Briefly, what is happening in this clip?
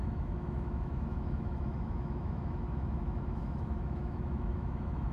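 Cabin sound of a MAN A23 articulated city bus under way: the drivetrain runs steadily with a low rumble and a few held tones, mixed with road noise.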